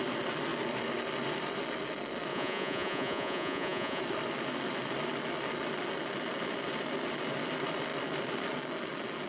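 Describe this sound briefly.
Hand-held gas torch burning with a steady hiss.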